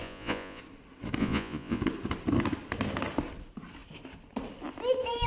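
Packing tape and cardboard being torn open on a shipping box: an irregular run of crackling snaps. A child's voice calls out near the end.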